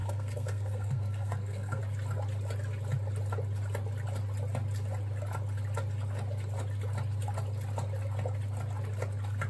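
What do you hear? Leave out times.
1961 Hoover Keymatic 3224 front-loading washing machine washing a load: water and suds sloshing as the drum turns the wet laundry, over a steady low hum.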